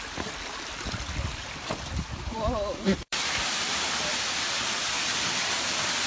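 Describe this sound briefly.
Small waterfall pouring down onto rock: a steady rush of falling water that grows gradually louder as it comes nearer.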